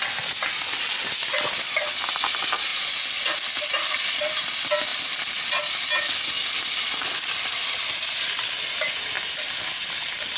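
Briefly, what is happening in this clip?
Food sizzling in a frying pan on a Primus camp stove.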